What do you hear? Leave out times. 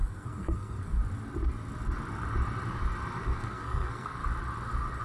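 Muffled thumps of footsteps and the jostling of a body-worn camera as the player walks, over a steady background hum.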